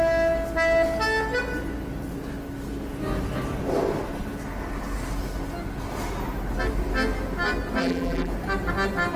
accordeon player in pedestrian underway, st. gallen
a young accordeon player, partly in duet with building site. recorded sep 18th, 2008.
Saint Gallen, Switzerland